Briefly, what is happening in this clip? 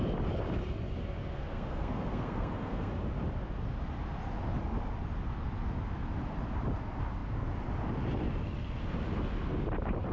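City street traffic with vehicles passing continuously, under a steady low rumble of wind on the microphone.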